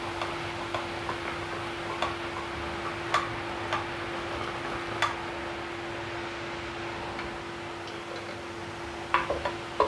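A spoon taps now and then on a steel perforated ladle as boondi batter is pushed through into hot oil, over the steady sizzle of deep-frying and a steady low hum. About nine and a half seconds in come a few louder metal knocks, the loudest sounds here, as the ladle is set aside.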